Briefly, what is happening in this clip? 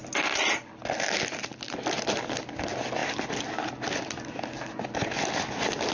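Packaging crinkling and rustling as a small parcel is unwrapped by hand, with scattered sharp clicks and knocks from the box being handled.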